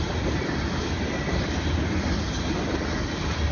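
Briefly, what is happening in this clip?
Covered hopper cars of a freight train rolling past: a steady, loud rumble and clatter of steel wheels on the rails.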